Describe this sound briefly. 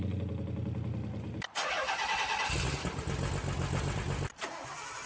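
Car engines and exhausts running loudly, in short clips spliced together.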